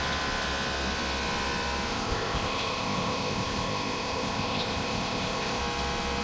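Steady hum and hiss of kitchen machinery with several steady tones, slightly louder and uneven about one and a half seconds in, and a few faint ticks.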